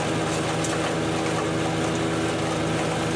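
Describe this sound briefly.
DK2 Power OPC506 wood chipper running steadily at speed, its Kohler single-cylinder engine driving the chipper drum.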